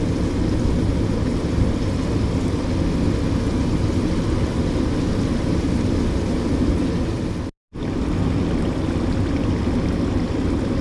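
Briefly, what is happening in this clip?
Sweet potato strips frying in hot oil in a pan.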